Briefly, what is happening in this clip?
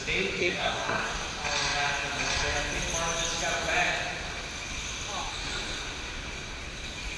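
Electric 17.5-turn brushless short-course RC trucks racing on a dirt track: a steady high whine and hiss with a few sharp knocks, under indistinct talking.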